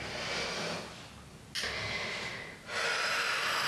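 A woman breathing audibly: three breaths, the second beginning sharply, the third the loudest and longest, starting about three seconds in.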